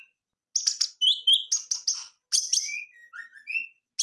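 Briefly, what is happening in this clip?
White-rumped shama (murai batu) singing in loud, varied phrases of whistles, harsh chatter and trills, broken by short pauses.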